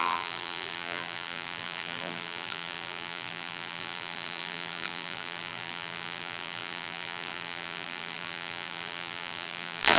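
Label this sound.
rifle shot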